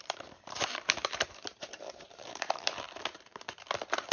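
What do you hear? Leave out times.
Cardboard toy-figure box being torn and pulled open by hand.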